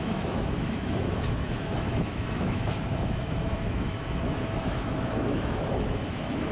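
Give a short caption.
Sri Lanka Railways Class W3 train running along the track, a steady loud rumble of wheels on rail heard from inside the carriage.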